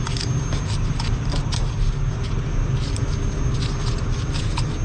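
Gloved hands handling a plastic oil-filter cap and seating a new rubber O-ring on it: scattered light clicks and rubbing over a steady low rumble.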